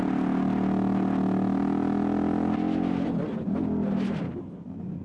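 Motorcycle engine running under way with wind rush. About three seconds in, its note drops and fades as the throttle is eased, and it picks up again right at the end.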